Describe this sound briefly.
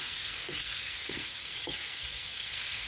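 Food sizzling as it fries in a pan, with a utensil stirring and knocking against the pan many times.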